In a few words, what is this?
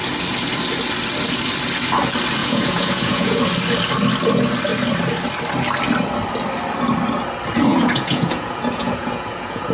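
water tap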